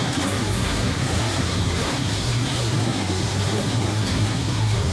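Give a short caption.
Double-stack intermodal well cars of a freight train rolling past close by: a steady, loud noise of steel wheels on rail.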